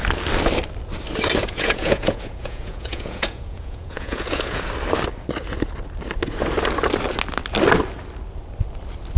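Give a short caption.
Rustling and knocking of a nylon backpack with a strapped-on foam sleeping mat being set down and handled.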